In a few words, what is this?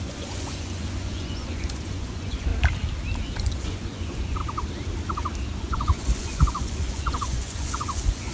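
animal call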